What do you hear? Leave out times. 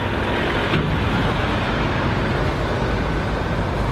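Road traffic at a roundabout.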